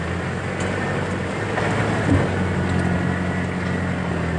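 Toyota LN106 Hilux pickup's diesel engine running steadily while driving, a low even hum, with a single short knock a little past halfway.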